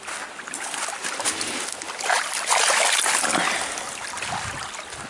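A dog wading in shallow lake water, with irregular splashing that builds to its loudest about two and a half seconds in, then eases off.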